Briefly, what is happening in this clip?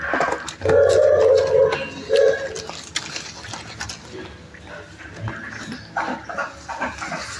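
A dog in a shelter kennel calling out.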